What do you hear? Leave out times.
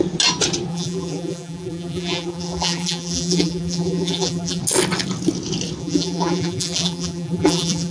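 Metal spoon and fork clicking and scraping against a plate of rice and chicken soup, in scattered single clinks, with chewing in between.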